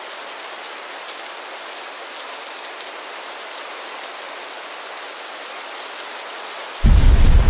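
Steady hiss of falling rain. About six and a half seconds in, a much louder low rumble cuts in suddenly.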